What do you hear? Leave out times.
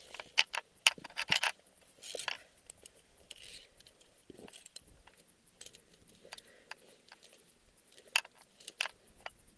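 Via ferrata carabiners clinking and clicking against the steel safety cable and each other.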